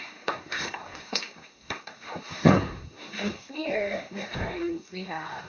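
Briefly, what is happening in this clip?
Cardboard shipping box being handled and pulled open, with two sharp knocks.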